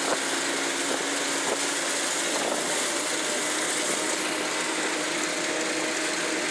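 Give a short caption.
UTV engine running steadily while the machine drives across a muddy field, with faint engine tones drifting slightly in pitch as its speed varies.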